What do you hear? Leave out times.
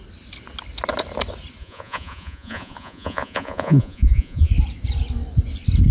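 Scattered clicks and knocks at an uneven pace over a faint, steady high hiss.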